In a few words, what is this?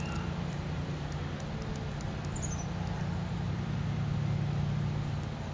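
engine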